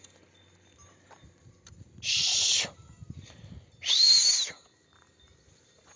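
A shepherd's two short, breathy whistled calls to his flock of sheep and goats, about a second and a half apart; the second carries a clear high note that dips away at its end.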